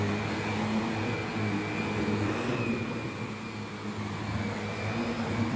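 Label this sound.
vacuum cleaner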